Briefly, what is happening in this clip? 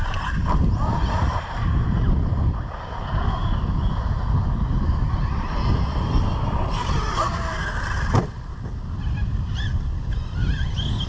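Brushless Arrma RC truck driving over grass, its electric motor whining up in rising bursts as it accelerates, with a few sharp knocks, over a loud low rumble.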